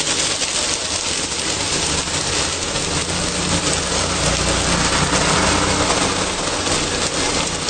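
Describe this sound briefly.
Cucumber chilla batter sizzling in hot oil on a cast-iron tawa: a dense hiss that starts abruptly as the batter is poured and goes on steadily while it is spread.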